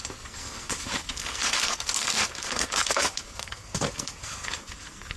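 Crinkly packaging rustling and crackling as it is handled, in irregular bursts that are loudest about one and a half and two and a half seconds in.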